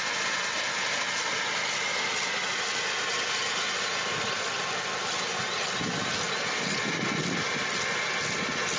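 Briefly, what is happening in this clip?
A steady engine hum runs throughout.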